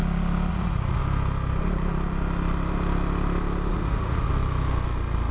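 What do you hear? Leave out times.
Single-cylinder engine of a Husqvarna Svartpilen 401 with a Leo Vince LV-10 exhaust running under way.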